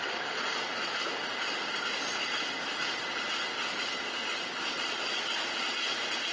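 Low-floor electric streetcar approaching along street track, a steady running noise with a thin, steady high tone above it.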